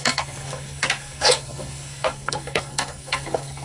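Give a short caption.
Irregular clicks, taps and scrapes of a Phillips screwdriver and small screws on the plastic front cover of an Eaton Series NRX air circuit breaker as the cover screws are taken out.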